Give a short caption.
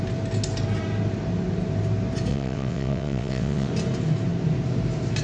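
MIG welder's short-circuit arc crackling and buzzing steadily as the wire feeds into the weld, with the wire feed speed turned up a little. The sharper hiss of the arc thins out and comes back a few times.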